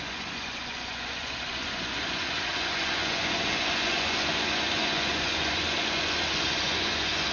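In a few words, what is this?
aircraft engine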